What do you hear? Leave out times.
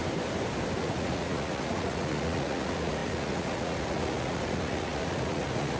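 Mountain river water pouring over a small rock cascade into a pool: a steady, unbroken whitewater rush.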